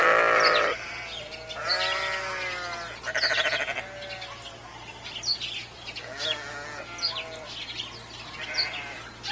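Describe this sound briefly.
A run of animal calls one after another, many of them bleating.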